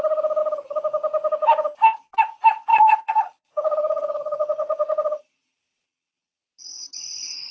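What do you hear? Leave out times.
Owl hooting: a run of long quavering hoots.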